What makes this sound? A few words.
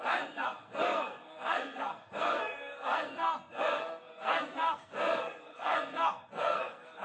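chanting group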